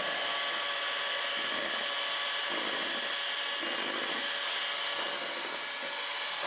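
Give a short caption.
Electric hand mixer running steadily, its beaters whipping a mixture of heavy cream, condensed milk and strawberry syrup in a plastic bowl; the motor's whine rises and falls slightly in level.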